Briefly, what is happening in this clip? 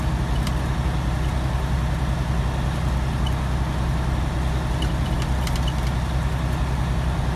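Semi-truck tractor's diesel engine running steadily at highway cruising speed, heard from inside the cab as an even low drone with road and tyre noise.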